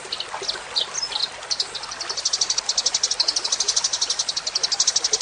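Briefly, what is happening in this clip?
Eurasian tree sparrow chirping.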